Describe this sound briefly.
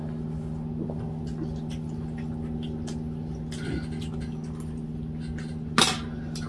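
Spoons and cutlery clinking against plates during eating, a scattering of short sharp clicks with longer gaps between. A steady low hum runs underneath.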